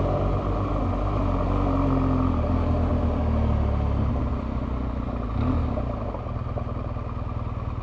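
BMW R1200GS boxer-twin motorcycle engine running under way, with wind noise over it. The engine note is strongest at first and eases off in the second half as the bike slows.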